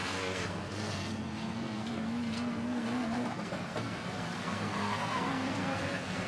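Engines of several old vans running hard as they race in a pack round an oval banger-racing track. One engine note climbs a little between about one and a half and two and a half seconds in.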